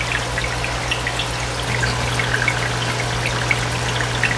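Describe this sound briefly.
Water pouring and trickling steadily into a filling aquarium, with many small splashes and crackles, over a constant low hum.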